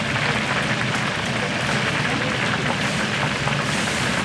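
Hot oil sizzling steadily in a deep fryer, a dense crackling hiss over a low steady hum.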